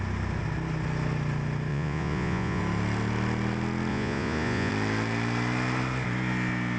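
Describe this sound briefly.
Aprilia RSV-R motorcycle's V-twin engine running hard at track speed, its revs rising and falling several times as it is ridden through corners, over a steady rushing noise.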